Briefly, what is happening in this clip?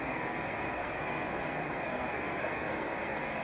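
Steady motorway traffic noise: engines running and a low, even rumble.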